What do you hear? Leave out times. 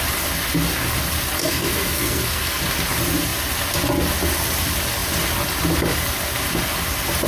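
Chopped vegetables sautéing in hot oil in a nonstick pot, a steady sizzling hiss, as a wooden spatula stirs them with a few light knocks against the pan.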